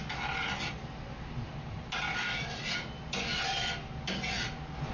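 A spatula scraping and stirring in a frying pan on the stove, in four separate strokes of under a second each with short pauses between.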